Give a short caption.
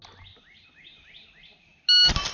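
A shot-timer beep.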